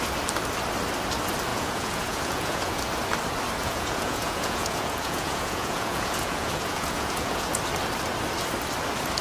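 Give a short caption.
Steady rain falling, an even hiss with many small, sharp drop ticks scattered through it and no thunder.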